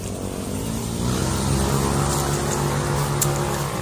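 A motor engine running steadily, its pitch dipping slightly near the end.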